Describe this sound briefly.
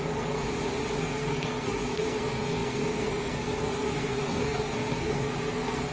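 Steady, unchanging hum of a running appliance.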